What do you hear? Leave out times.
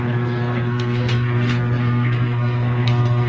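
Steady low electrical hum with a ladder of even overtones, with a few faint clicks on top.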